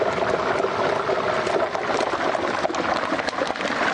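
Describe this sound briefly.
Hot oil in a turkey fryer pot bubbling and sizzling hard as a whole turkey is lowered slowly into it, a loud, steady seething.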